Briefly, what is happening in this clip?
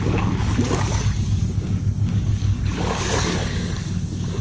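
Wind buffeting the microphone over a steady low hum, with a few brief scuffs of movement.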